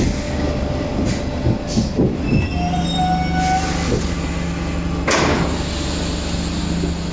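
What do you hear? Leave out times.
Stockholm Metro C6 car heard from inside as it comes into a station: a steady rumble of the running gear.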